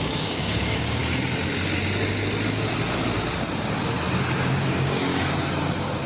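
Heavy UD Trucks dump truck passing close on a road: diesel engine running steadily under tyre and road noise.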